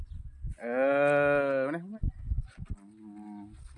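A cow mooing once: one long, steady call of a little over a second, starting about a second in.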